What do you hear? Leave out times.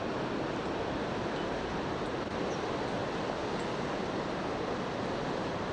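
Steady rushing of a swollen mountain stream in flood, its water tumbling over boulders.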